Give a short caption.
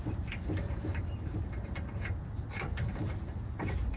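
A few irregular light metallic clicks and taps of tools and hardware as a brake caliper bolt is fitted on a pickup's rear disc brake, over a faint steady low hum.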